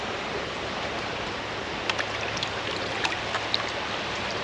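Steady rush of flowing creek water around a kayak, with a few faint ticks between about one and a half and three and a half seconds in.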